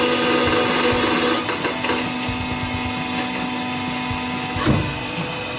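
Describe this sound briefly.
Hydraulic press running with a steady pump hum while its blade works into a red-hot metal ball.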